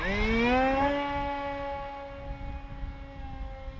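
Brushless electric motor (1400 kV) of a foamboard RC flying wing spooling up at launch: a whine that rises quickly in pitch and settles within about a second into a steady high drone at full throttle, easing slightly after. Wind rumbles on the microphone underneath.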